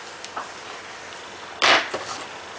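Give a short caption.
Three sharp clicks of hard objects knocking.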